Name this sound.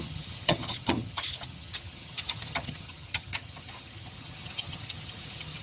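ratchet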